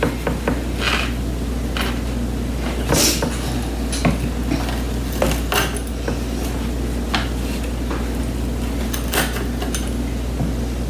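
Wheel pizza cutter rolling through a crunchy baked pizza crust onto a wooden cutting board: irregular crunches and clicks, with a louder crunch near the end.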